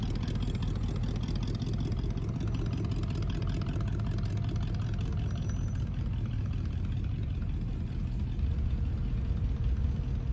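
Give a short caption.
Hot rod engines running at low speed with a low, steady exhaust note.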